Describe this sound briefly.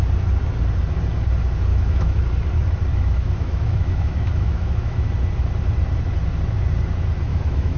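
Car running on a dirt track, heard from inside the cabin.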